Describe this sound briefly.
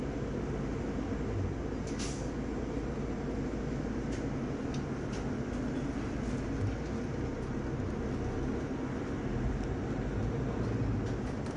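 Cabin noise of a Solaris Urbino 12 IV Hybrid city bus under way: a steady low rumble from the drivetrain and road, with a few short clicks or rattles.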